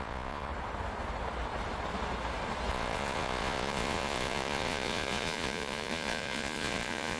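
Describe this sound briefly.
EM2 ten-car electric multiple unit, rebuilt from an ER2, passing close by at speed.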